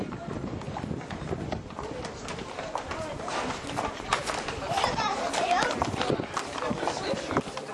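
Footsteps and handling knocks from a camcorder carried at a walk, with indistinct voices rising and falling, mostly in the second half.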